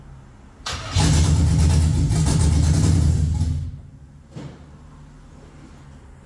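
Custom GMC pickup's engine on open headers cranking about half a second in, catching and running loud for under three seconds, then dying. It is not yet holding an idle.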